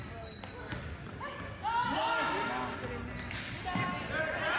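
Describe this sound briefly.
Basketball game in a gym: the ball bouncing on the hardwood floor and sneakers squeaking as players move.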